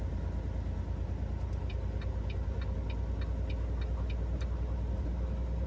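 Semi-truck engine and road noise heard inside the cab at highway speed: a steady low rumble. Midway a run of light, even ticks about three a second lasts about three seconds.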